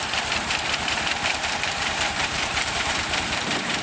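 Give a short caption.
John Deere 620 tractor's two-cylinder engine running steadily as it pulls a John Deere grain binder cutting and tying oats, the binder's mechanism working along with it.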